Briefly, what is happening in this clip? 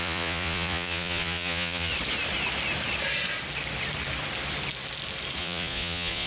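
Steady rushing water around a river-rapids raft ride.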